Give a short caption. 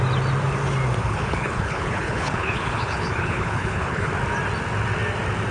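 Jet engines of a twin-engine airliner on final approach, a steady rushing drone that slowly fades as the aircraft descends away toward the runway.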